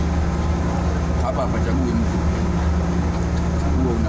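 A steady low mechanical hum, with faint voices in the background.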